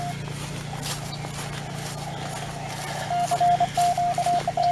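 Morse code (CW) from an amateur radio station: a single keyed tone beeping in dots and dashes, briefly at the start and again in a louder run about three seconds in. Under it runs the steady drone of a portable generator.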